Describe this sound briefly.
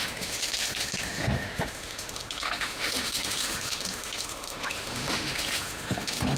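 Water splashing and dripping as a watermelon is rubbed and washed by hand, the water running off a plastic bin lid.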